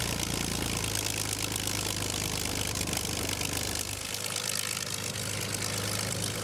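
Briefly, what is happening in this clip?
Curtiss P-40E Warhawk's Allison V-12 engine being started.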